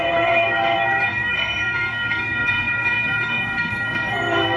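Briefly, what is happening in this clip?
Railroad grade-crossing bell ringing in quick, even strikes.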